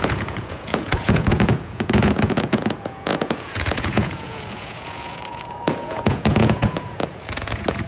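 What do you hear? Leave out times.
Aerial fireworks.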